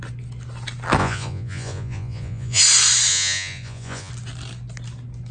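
Large hardcover picture book being handled and its pages turned: a soft knock about a second in, then a loud paper swish lasting about a second.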